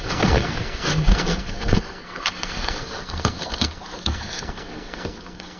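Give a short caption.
Jacket fabric rubbing on the microphone and scattered knocks on the boat as a freshly caught bass is handled.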